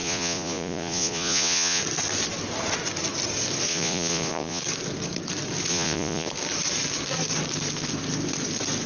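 Dry red dirt lumps crushed and crumbled by hand: a steady gritty crunching and trickle of falling powder and crumbs, with a few sharp snaps about halfway through as chunks break. Pigeons cooing in the background.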